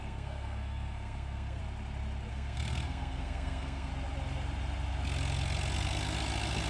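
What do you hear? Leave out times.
Diesel engines of a Swaraj tractor and an excavator running, the tractor's near the microphone.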